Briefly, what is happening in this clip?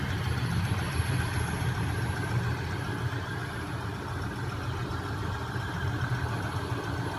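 A homemade magnet crankshaft machine, driven by a small 12 V electric motor, running steadily: a low hum and mechanical whir from the spinning flywheel, crankshaft and swinging magnet stacks.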